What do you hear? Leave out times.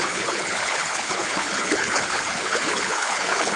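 Shallow stream rushing over rocks, a steady wash of water noise.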